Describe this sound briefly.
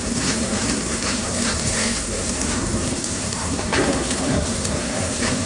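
Food frying on a hot steel teppanyaki griddle: a steady sizzle with faint scattered crackles.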